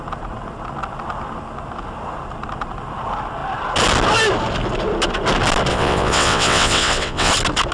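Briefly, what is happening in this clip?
A car running along a road, heard from inside through a dashcam.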